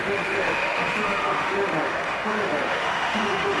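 Audience applauding and cheering for a winner being announced, with many excited voices overlapping in the hall.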